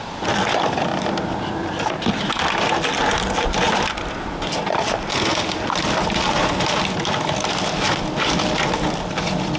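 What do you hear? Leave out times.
Ivy being ripped off by hand: leaves rustling and woody stems snapping and cracking in irregular bursts.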